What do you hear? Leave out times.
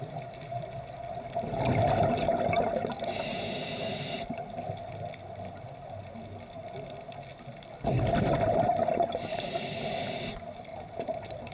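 A scuba diver breathing through a regulator underwater.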